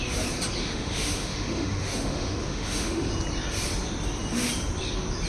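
Steady outdoor background noise with a few faint, short bird chirps here and there; no loud peacock call.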